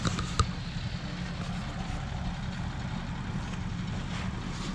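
Propane melting furnace burner running with a steady low rumble. A couple of light clicks come about half a second in.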